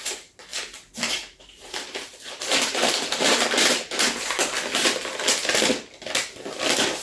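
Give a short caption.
Brown kraft paper bag crinkling and rustling in irregular bursts as it is handled, unsealed and opened by hand.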